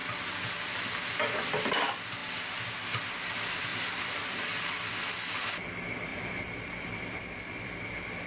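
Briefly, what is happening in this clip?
Meat with wood-ear and beech mushrooms sizzling in a hot frying pan as they are stirred and mirin is added.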